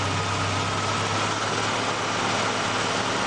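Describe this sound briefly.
Ford Ranger's 2.3-litre four-cylinder engine running just after it has been made to start, revved up and down a few times with the throttle.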